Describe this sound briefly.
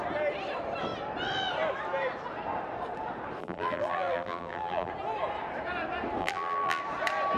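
Many overlapping voices of spectators and cornermen talking and calling out around a boxing ring, with a few sharp clicks early on.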